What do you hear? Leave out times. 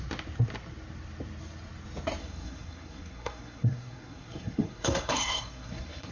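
Household objects being set down and shifted on a stone countertop.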